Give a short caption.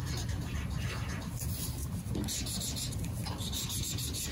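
Felt-tip marker rubbed rapidly back and forth on paper, colouring in a patch: a quiet, continuous run of short strokes.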